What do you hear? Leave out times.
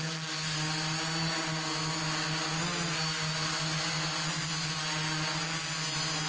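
iDEA FLY IFLY-4S drone's electric motors and propellers running steadily in hover, a constant low-pitched whine.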